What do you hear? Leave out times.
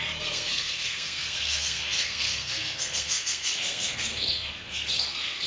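A flock of budgerigars chattering steadily while feeding, a dense high twittering without pause.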